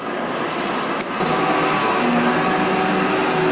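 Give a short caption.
Steady din of a busy exhibition hall, many voices mixed with large-scale model steam locomotives running on the track.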